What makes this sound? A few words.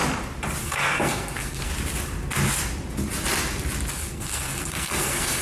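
cling wrap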